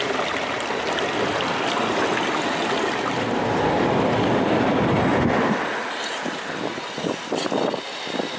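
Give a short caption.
Scale RC crawler trucks driving through a shallow meltwater stream and over wet mud.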